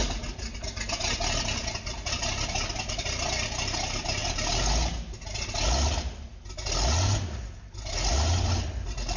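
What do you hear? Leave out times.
1995 Crownline 266's MerCruiser V8 sterndrive engine, run on its trailer with a garden hose supplying cooling water.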